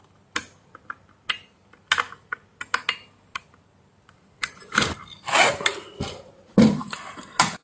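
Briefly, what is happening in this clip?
Light, scattered clicks of metal tweezers on the pins of a through-hole IPM as each pin is wiggled to check for any still held by solder.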